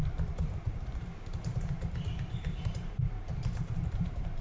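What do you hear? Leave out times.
Typing on a computer keyboard: a continuous run of quick key clicks as a line of text is typed out.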